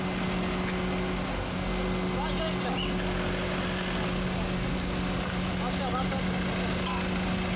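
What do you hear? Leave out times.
Street traffic on a wet road: vehicles passing and a van pulling up, over a vehicle engine idling steadily with a constant low hum.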